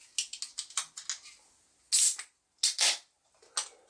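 A beer can being opened: a few light handling clicks, then the ring-pull cracking open with a short, loud hiss of escaping gas about two seconds in and a second sharp crack-hiss about a second later.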